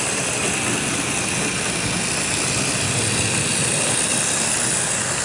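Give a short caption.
Fleischmann BR 41 2-8-2 model steam locomotive and its loaded coal train running on the layout.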